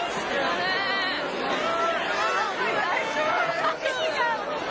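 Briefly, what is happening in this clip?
Crowd chatter: many people talking at once, a steady babble of overlapping voices with no single speaker standing out.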